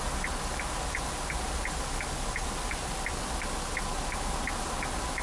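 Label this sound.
turn signal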